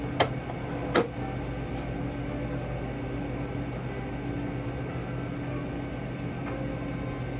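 Steady room hum of restaurant ventilation or refrigeration, with a low drone. Two sharp clicks come about half a second and just over a second in.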